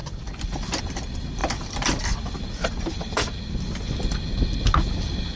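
Scattered clicks and knocks over a low rumble, the sharpest knock about five seconds in: handling and movement noise as someone moves about a boat's cabin with the camera.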